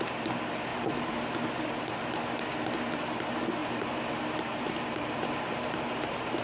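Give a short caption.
A plastic spoon stirring a wet lotion-and-water mixture in a plastic bowl.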